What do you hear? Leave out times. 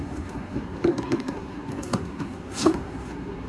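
Paper rustling as a dog grabs and tosses it.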